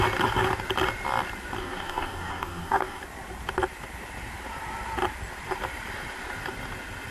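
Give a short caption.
Wind rushing over an action-camera microphone as a tandem paraglider launches and flies, a steady loud rumble and hiss.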